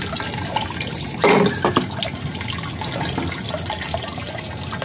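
Water running steadily from a float valve's outlet into a partly filled plastic drum as the tank fills, with one short louder sound about one and a half seconds in.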